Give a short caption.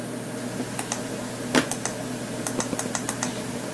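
Clicking at a computer.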